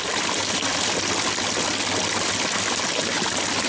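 Water pouring steadily from a spout into a pool, a continuous trickling splash.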